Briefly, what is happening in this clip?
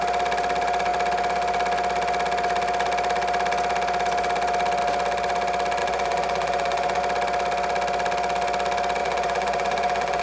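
A steady whine and hum with an even hiss beneath, unchanging throughout, with no separate sounds.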